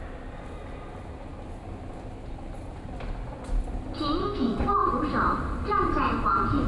Kaohsiung International Airport Station, Taiwan - In the underpass
Walking in the station underpass